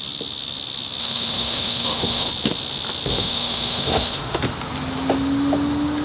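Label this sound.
insect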